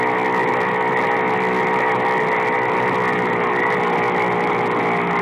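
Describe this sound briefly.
Honda Monkey's small single-cylinder four-stroke engine pulling up a very steep grade.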